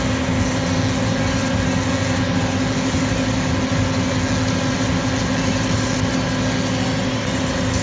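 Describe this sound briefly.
60 W fiber laser engraver running while it marks a painted steel sledgehammer head: a steady machine hum with two constant tones under an even hiss.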